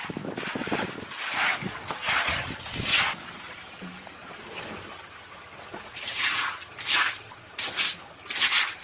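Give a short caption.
A straw broom sweeping water across a wet concrete floor in repeated swishing strokes, over water running from a hose.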